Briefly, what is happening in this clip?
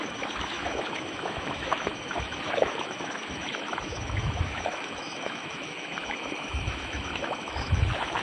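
Steady high trilling of night insects, with water sloshing and scattered splashing clicks close by, as of someone wading through shallow water.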